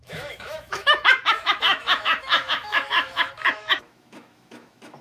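A person laughing hard in a fast, unbroken run of laughs that stops abruptly about four seconds in, followed by a few faint ticks.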